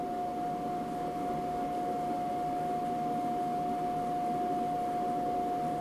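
Stepper motor driving the glass rod puller's lead-screw carriage very slowly downward during its homing run toward the lower limit switch. It makes a steady, single-pitched whine over a low hum.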